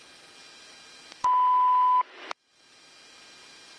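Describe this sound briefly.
Steady hiss of the police helicopter's cockpit audio feed with its engine left running after landing.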